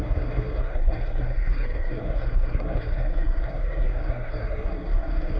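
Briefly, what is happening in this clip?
A 1987 Porsche 944's naturally aspirated four-cylinder engine heard from inside the cabin on track.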